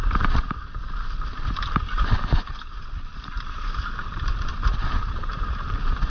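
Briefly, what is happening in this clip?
Mountain bike ridden along a dirt singletrack, heard from the rider's camera: a steady low rumble of wind on the microphone and tyres on the trail, a constant buzzing hum, and frequent small rattles and knocks from the bike over bumps.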